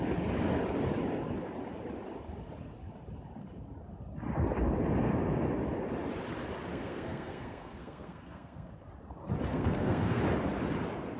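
Small sea waves breaking on a sandy beach and washing up the shore, three times about five seconds apart. Each wave comes in suddenly and then fades.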